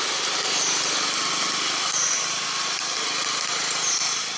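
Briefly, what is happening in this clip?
Outdoor ambience under a tree canopy.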